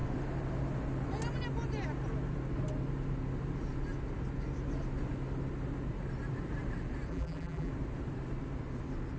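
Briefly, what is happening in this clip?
Steady road and engine drone heard inside a car's cabin while driving at motorway speed, with a constant low hum.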